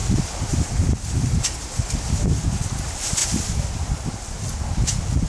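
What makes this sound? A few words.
plastic bag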